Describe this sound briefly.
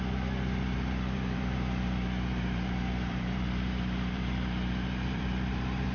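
Powertrac Euro 60 tractor's diesel engine running steadily under load while pulling a disc harrow through the soil, at an even, unchanging pitch.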